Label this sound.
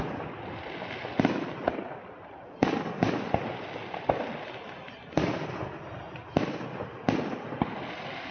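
fireworks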